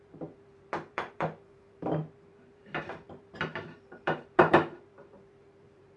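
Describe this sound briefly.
Chisel and hands knocking against a wooden board on a workbench while a chopped mortise is cleaned out: irregular sharp wooden knocks and taps, about fifteen in all.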